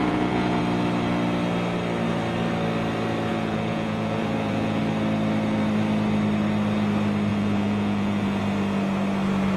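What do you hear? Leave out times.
Suzuki GSX-S150 single-cylinder engine running steadily while riding at road speed.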